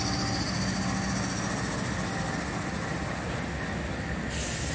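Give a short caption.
Norfolk Southern diesel locomotives, a GE AC44C6M leading, rolling slowly past close by: a steady low engine rumble with the sound of wheels on the rail.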